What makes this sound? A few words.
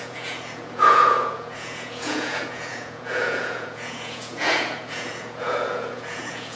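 breathing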